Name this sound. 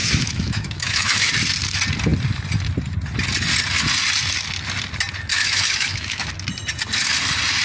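gravel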